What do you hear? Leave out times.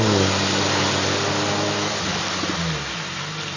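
Off-road SUV engines running and revving through mud and water, the pitch rising and falling with the throttle.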